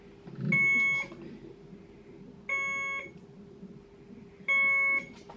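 Hospital IV infusion pump alarm beeping, a short multi-tone beep about every two seconds (three beeps), over a steady low hum. The alarm signals a patient-side occlusion in the IV line.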